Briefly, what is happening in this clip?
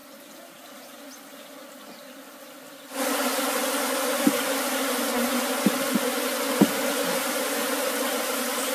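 Honeybees buzzing in a dense, steady hum.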